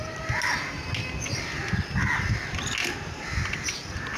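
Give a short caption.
Socket ratchet with an 8 mm socket clicking in short, irregular bursts while loosening the oil filter cover bolts on a motorcycle engine.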